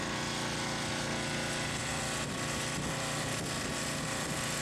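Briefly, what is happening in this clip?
Gas-engine pressure washer running steadily at constant speed while its wand sprays water onto concrete.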